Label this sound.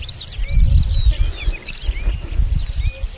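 birds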